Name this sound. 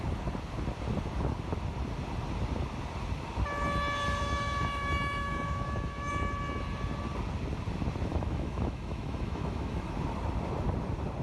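train horn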